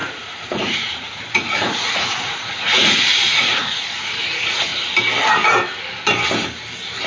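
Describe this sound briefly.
Metal spatula stirring and scraping a thick onion-and-spice masala around a metal karahi, with the paste sizzling as it fries. The strokes come in bunches.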